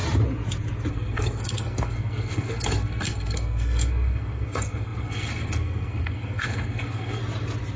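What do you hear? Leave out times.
Screwdriver scraping and clicking against the metal gearbox housing and small parts of a Metabo MFE40 wall chaser being taken apart. A rustling, scraping patch comes early.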